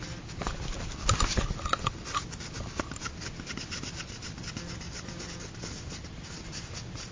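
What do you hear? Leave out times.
A pastel stick scratching and rubbing on paper as it draws strokes; faint.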